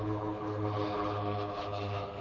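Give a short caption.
Twin DLE 111cc two-stroke gas engines of a 1/5-scale F7F-3 Tigercat RC model turning 3-bladed props in flight.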